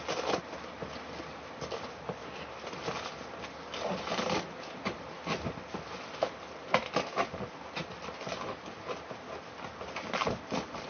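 Black plastic parcel wrapping crinkling and rustling in short, irregular crackles as it is picked at and pulled by hand.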